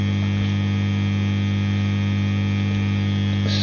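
Steady electrical mains hum from a guitar amplifier and pedal rig: a low, unchanging buzz with several overtones. A brief faint scratch comes near the end.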